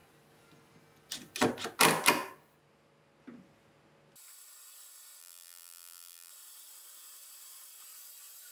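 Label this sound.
power tools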